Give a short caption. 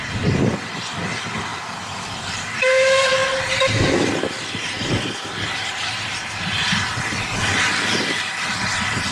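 Caledonian Railway 0-4-4T steam tank engine No. 419 working a passenger train.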